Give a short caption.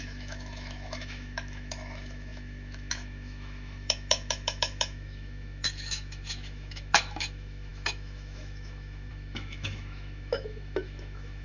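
A spoon clinking against a small glass bowl and the rim of a glazed ceramic pot as ingredients are spooned in: a scatter of short, sharp clinks, some in quick runs, over a steady low hum.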